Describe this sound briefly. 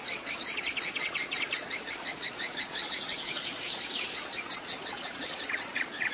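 Birds singing in rapid, repeated high trills and chirps over the steady rush of a shallow stream running over rocks.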